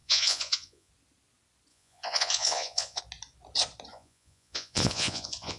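Plastic Lego bricks clicking and rattling as they are picked up and pressed together, in two bursts of small clicks with a pause between, and one louder knock about four and a half seconds in.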